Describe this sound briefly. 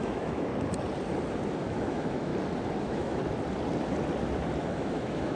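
Shallow river rapids rushing steadily, a loud continuous water noise.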